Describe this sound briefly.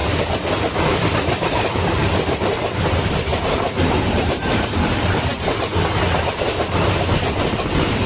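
Two EMU local trains crossing at speed: an ICF-built EMU's coaches rush past close alongside, with a rapid clickety-clack of wheels over rail joints and a deep rumble, heard from a doorway of the other moving train.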